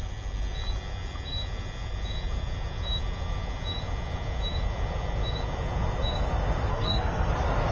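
A cricket chirping in a steady rhythm, short high chirps somewhat under two a second, over a low background rumble. An approaching freight train hauled by an ex-ČSD class 242 Škoda electric locomotive grows steadily louder through the second half.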